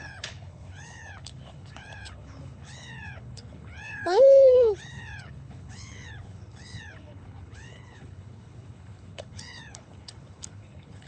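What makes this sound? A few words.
animal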